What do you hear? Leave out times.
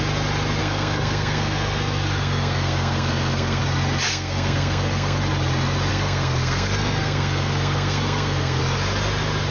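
1960 International Harvester Cub Lo-Boy's small four-cylinder L-head engine running steadily at low speed as the tractor is driven off.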